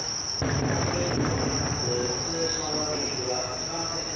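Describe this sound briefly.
Crickets and other insects chirping in a steady high trill.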